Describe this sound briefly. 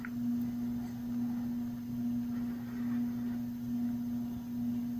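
Emerson KB55 ceiling fan motor running at medium-low speed, giving off a faint steady electrical hum: a single low tone with a slight regular pulsing. The hum is a general characteristic of these motors.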